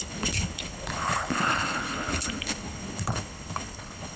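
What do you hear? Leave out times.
Light clicks and taps of small diecast model cars being picked up and set back down on a plastic display stand, with a brief soft sliding sound.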